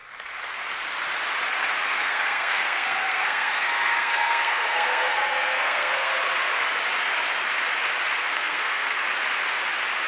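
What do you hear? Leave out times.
A large audience applauding steadily.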